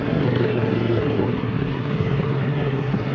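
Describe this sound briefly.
Motorcycle engine running at low speed in slow city traffic, heard from on the bike.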